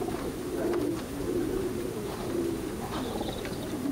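Several racing pigeons cooing without a break, their low, wavering coos overlapping, with a few faint clicks among them.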